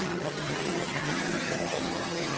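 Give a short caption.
A red open-top roadster and a sports motorbike accelerating hard away one after another, engines revving up and falling back through the gears. The sound breaks off abruptly a few times where short clips are joined.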